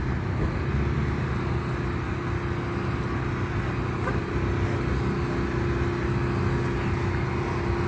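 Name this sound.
traffic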